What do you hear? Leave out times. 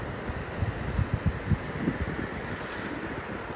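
Small waves washing up onto a sandy beach, a steady surf wash, with wind gusting on the microphone in irregular low rumbles.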